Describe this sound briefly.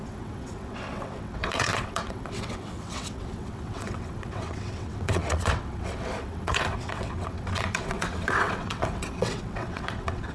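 Plastic highlighters and other stationery clicking and clacking against each other and against a small translucent plastic storage box as they are packed in, in irregular clusters of sharp taps.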